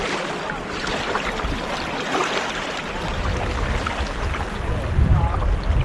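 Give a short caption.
Small waves from a calm sea lapping at the water's edge, with the hiss and fizz of water washing up over sand and draining back.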